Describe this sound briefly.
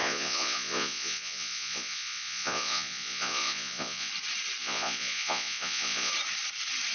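Chopped onions frying in hot oil in a metal kadai, a steady sizzle.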